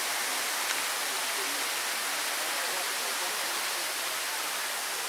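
Steady rush of the Bigăr waterfall: an even, unbroken hiss of falling water.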